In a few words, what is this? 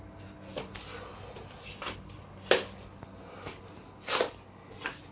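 footsteps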